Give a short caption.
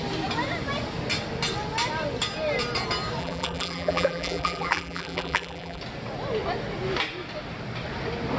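Hibachi chef's metal spatula chopping and clacking on a steel teppanyaki griddle.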